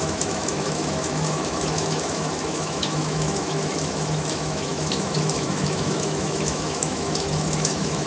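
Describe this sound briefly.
Shower faucet running steadily, water pouring in an even, unbroken stream, with a faint steady hum underneath.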